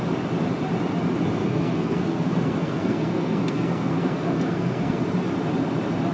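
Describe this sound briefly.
Steady road noise inside a moving car's cabin at motorway speed.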